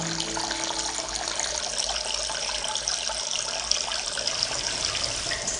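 Water running from a tap in a thin stream into a basin, faint and steady, stopping near the end. A low held tone fades out in the first half second.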